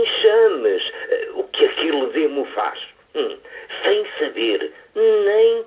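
Speech only: a voice talking in phrases with short pauses, with the sound of a radio broadcast.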